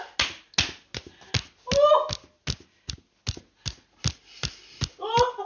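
Hands slapping skin in a percussive massage, sharp slaps at about two to three a second, with two short voice sounds, one about one and a half seconds in and one near the end.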